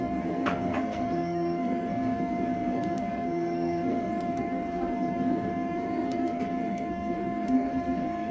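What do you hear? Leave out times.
Conveyor-belt CoreXY 3D printer running, its stepper motors whining in short tones that keep changing pitch as the head and belt move, over a steady fan hum, with a few scattered ticks.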